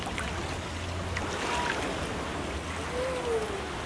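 Lazy-river water flowing and lapping around floating inner tubes: a steady rushing of water with a low rumble underneath.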